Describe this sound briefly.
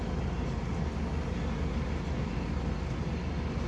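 Scania CN270UB city bus heard from inside the cabin while driving.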